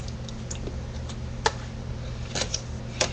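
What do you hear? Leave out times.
Scattered light clicks and taps, some bunched in short runs, from hands moving while signing and handling small cardboard cards, over a steady low hum.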